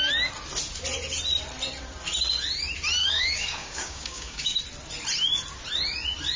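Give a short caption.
Red canary chirping: repeated short rising notes in small bursts of a few at a time, with occasional sharp clicks over a low steady hum.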